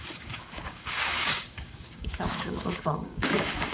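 Bubble wrap crinkling and foam packing blocks scraping against a cardboard box as they are handled and pulled out, in several uneven rustling bursts, the sharpest about one and a half seconds in.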